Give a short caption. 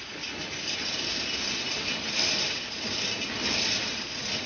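Roll-up shop door being raised.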